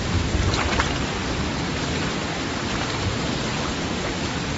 Recorded at the bottom of the dam near the river. The roar of the dam can be heard to the right and the water lapping against the rocks can be heard directly in front . I hove the recorder a couple times during the recording
Saint Croix County, Wisconsin, United States, 23 March 2022, ~13:00